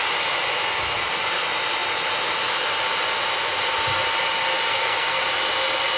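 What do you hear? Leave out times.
Hot-air rework gun blowing steadily on its lowest airflow setting at about 290 °C: an even hiss with a faint steady whine. It is heating a plastic phone battery connector to melt its solder so it can be lifted off the board.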